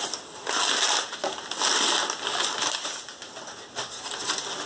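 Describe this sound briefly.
Cardboard shipping box being opened by hand: packing tape peeled and torn off, with irregular scrapes and clicks against the cardboard. In the latter part, crumpled kraft packing paper inside the box is rustled and crinkled as it is pulled out.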